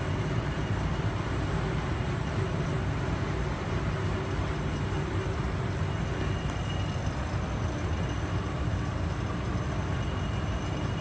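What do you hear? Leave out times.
Steady, loud machinery drone of refrigeration condensing units and fans running, with a faint steady whine above the hum.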